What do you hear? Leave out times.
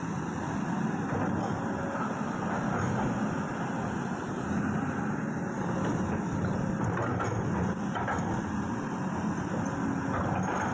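Komatsu PC200-6 hydraulic excavator working: its diesel engine runs steadily under hydraulic load as the boom and bucket move and the upper body swings. Short sharp knocks and clanks come now and then.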